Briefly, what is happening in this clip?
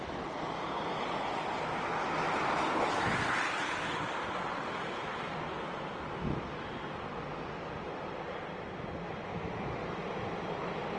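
Boeing 737-800's CFM56 jet engines running as the airliner taxis.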